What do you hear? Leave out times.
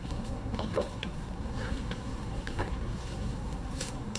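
Wooden utensils stirring and tossing pasta in a nonstick electric wok.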